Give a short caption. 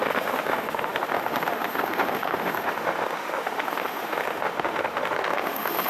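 Noise of a car driving on a city road, heard through a 360 camera's microphone with wind buffeting it in uneven gusts.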